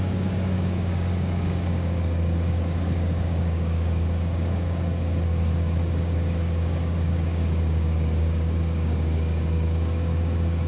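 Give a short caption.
Komatsu PC210 excavator's diesel engine running steadily under load while towing, a loud, deep drone.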